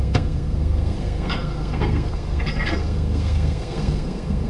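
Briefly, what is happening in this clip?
A sailboat's inboard engine idling with a steady low rumble while the boat is being moored.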